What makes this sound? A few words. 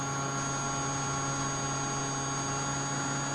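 aircraft engine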